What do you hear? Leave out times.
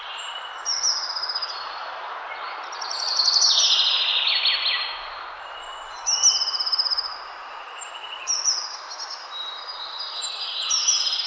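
Birdsong ambience: many birds chirping and whistling over a steady background hiss.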